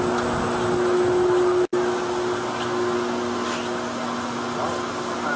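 Steady rush of air and fan hum from data-center server fans and air handling in a sealed hot aisle, with two low steady tones under the noise. The server fans are turning slowly. The sound cuts out for an instant about one and a half seconds in.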